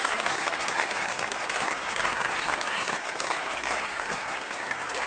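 Loud, steady applause from members of parliament clapping in a large plenary chamber at the end of a speech.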